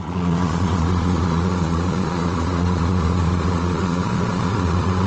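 Kubota combine rice harvester's diesel engine running steadily, a constant low drone with machinery noise above it, fading in at the very start.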